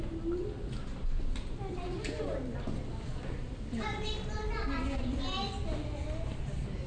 Walking on a corridor, passing by dance studios with workshops going on
soundmap nrw: social ambiences/ listen to the people - in & outdoor nearfield recordings
24 January 2009, 17:29